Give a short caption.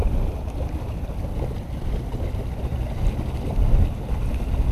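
Wind buffeting the microphone over choppy sea water: an uneven low rumble that swells and fades.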